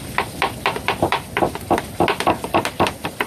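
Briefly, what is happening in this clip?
Two knives chopping raw tuna meat on plastic cutting boards.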